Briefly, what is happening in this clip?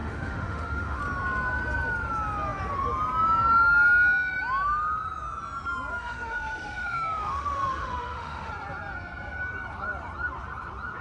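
Emergency vehicle siren wailing over street traffic.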